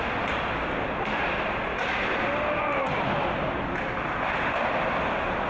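Hockey game play in an echoing rink: scattered sharp knocks of sticks and puck, and hits against the boards, over a steady background hum. About halfway through there is a brief distant shout.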